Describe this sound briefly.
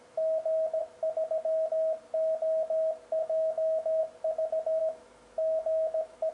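Morse code sidetone from an Icom IC-7300 transceiver sending a CW test call, 'TEST TEST DE G3OJV G3OJV', from its memory keyer at 18 words a minute: a single steady tone keyed on and off in dots and dashes.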